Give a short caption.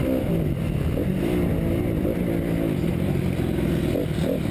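Honda 250 four-stroke motocross bike's single-cylinder engine, heard from on board as it is ridden hard round a dirt track. The engine note rises and falls again and again as the throttle is opened and shut through the corners and straights.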